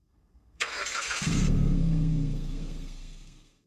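A vehicle engine starting: a short rattling crank about a second in, then a low engine hum that fades away.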